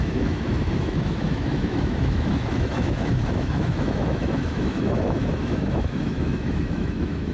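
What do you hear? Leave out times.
Freight train coal cars rolling past close by, steel wheels running on the rails in a continuous rumble.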